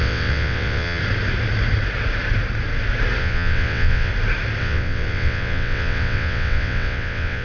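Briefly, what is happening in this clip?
Wind buffeting the action camera's microphone over the hiss and scrape of edges sliding on packed snow during a downhill run.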